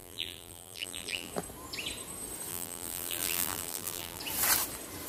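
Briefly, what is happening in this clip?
Wild birds calling in forest: many short, quick downward chirps repeating throughout, with scattered rustles and soft steps of someone walking through long grass.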